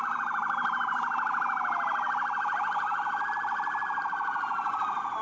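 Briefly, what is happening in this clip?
Several emergency-vehicle sirens on passing fire trucks and ambulances sounding at once.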